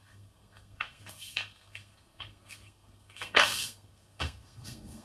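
Sheet of coloured paper rustling and creasing as it is folded and smoothed flat by hand on a wooden table: faint scattered rustles, a louder swish a little before the middle and a soft low knock just after.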